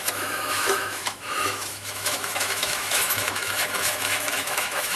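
Horsehair shaving brush working lather over the face, a continuous bristly rubbing.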